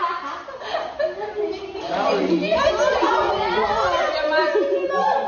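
Several people laughing and chattering at once, their voices overlapping in a large, echoing room, with a brief low rumble near the middle.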